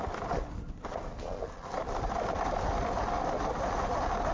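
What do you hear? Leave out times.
Tupperware Quick Chef hand-crank chopper being cranked steadily, its blades spinning through chunks of cooked chicken breast to shred it.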